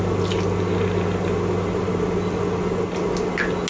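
Lipstick being applied to the lips, faint soft smearing sounds over a steady low room hum, with a short sharp click near the end.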